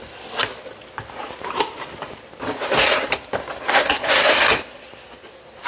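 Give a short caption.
A cardboard box being handled and opened by hand: scattered scrapes and taps from the flaps and the box.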